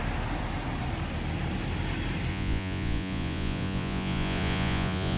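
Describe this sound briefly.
Road traffic.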